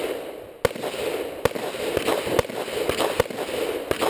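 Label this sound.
gunshot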